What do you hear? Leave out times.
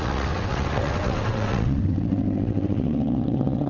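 Road traffic: several cars and trucks accelerating and driving past, their engine notes rising and falling as they speed up and go by.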